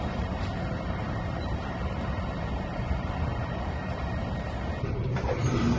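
Passenger train running at speed, heard from inside the carriage: a steady low rumble of wheels on track, growing a little louder about four and a half seconds in.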